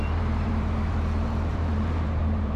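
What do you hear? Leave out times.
Road traffic passing close by: diesel container trucks and cars going past, with a steady low engine drone and tyre noise.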